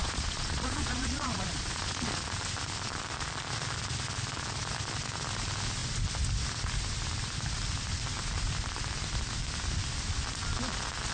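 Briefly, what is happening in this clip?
Steady rain falling on vegetation and wet ground, with a low rumble underneath.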